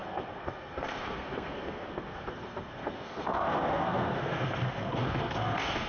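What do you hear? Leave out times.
Ice hockey play: skates scraping the ice and sticks clacking, with frequent short clicks.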